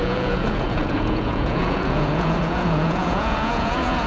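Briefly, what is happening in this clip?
Yamaha MT-09 three-cylinder motorcycle engine of a kartcross racing car at full throttle, heard from the cockpit. Its pitch climbs through each gear and drops back at each upshift, several times over, under heavy wind and dirt-track noise.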